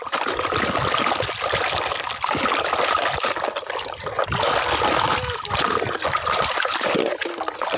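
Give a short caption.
Shallow water sloshing and trickling as wet mud is scooped, tipped and pushed around by hand with a plastic toy dump truck bin.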